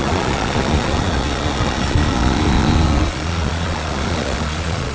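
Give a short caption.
Motorcycle engine running steadily on the move.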